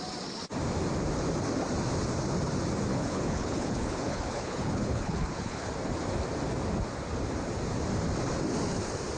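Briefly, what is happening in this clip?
Class IV whitewater rapids rushing and splashing over and around an inflatable packraft, a steady, loud roar of churning water with wind buffeting the microphone.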